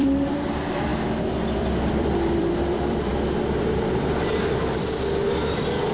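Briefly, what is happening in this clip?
MTR K-Train electric multiple unit running through a tunnel, heard from inside the carriage: a steady rumble of wheels on rail under a motor whine that climbs slowly in pitch as the train gathers speed.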